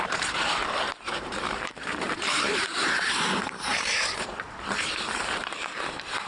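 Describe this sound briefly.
Ice hockey skate blades scraping and carving on rink ice during a short sprint race, in rising and falling surges of hiss, with sharp clicks and knocks scattered throughout.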